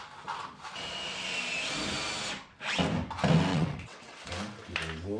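Cordless drill-driver running in two or three bursts, driving screws into the wooden trim of an attic-stair hatch. Its motor whine steps up in pitch partway through the first and longest burst.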